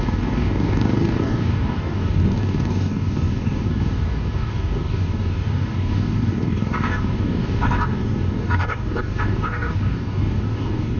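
Steady motorcycle engine and road rumble while riding through city traffic. About six and a half seconds in, a vehicle horn gives a quick run of about five short toots.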